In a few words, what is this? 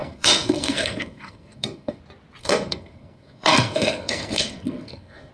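spoon and cookware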